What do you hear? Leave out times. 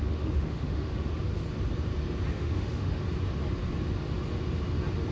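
Walt Disney World monorail train running along its concrete beam, heard from inside the car: a steady low rumble from the drive and the rubber tyres on the beam, with a faint steady hum above it.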